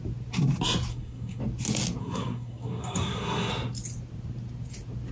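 Old coins, Liberty Head nickels among them, set down and clicking lightly against other coins on a cloth-covered table: a few scattered small clicks, with a soft sliding rustle about three seconds in.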